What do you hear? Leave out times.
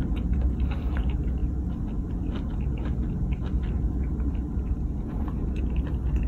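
A person chewing and biting pizza close to the microphone, with crunches from the crust.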